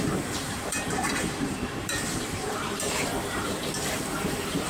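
Spatula stirring beef and fried potato pieces in a metal wok-style pan, scraping and clinking against the pan about once a second, while the meat sizzles lightly in the oil.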